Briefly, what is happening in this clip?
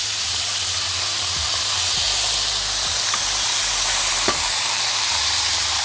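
Kofta cordon bleu, minced-meat rolls stuffed with cheese, frying in very hot oil with a steady sizzle.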